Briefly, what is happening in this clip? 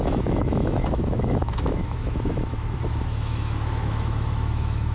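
Steady low drone of a vehicle on the move.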